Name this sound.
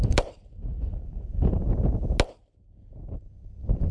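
pistol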